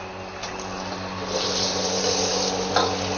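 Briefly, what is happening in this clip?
Egg cracked into hot oil in a wok with fried anchovies and garlic, frying.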